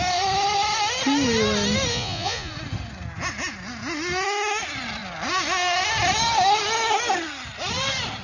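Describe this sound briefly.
Reds R5T nitro engine in a Losi 8ight-T 3.0 truggy revving up and easing off over and over as it is driven around the track.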